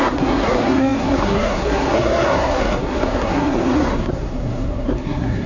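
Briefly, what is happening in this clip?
V8 race car engine heard from the cockpit, accelerating hard with its pitch climbing in repeated steps as it shifts up through the gears.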